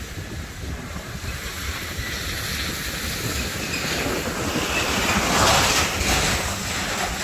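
Wind buffeting the microphone: an uneven low rumble with a stronger gust about five and a half seconds in.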